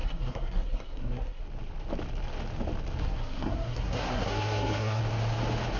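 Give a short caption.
Heavy rain pelting a moving car's windshield and roof, heard from inside the car, with a low rumble of engine and road noise underneath. The sound changes abruptly several times as separate stretches of driving are cut together.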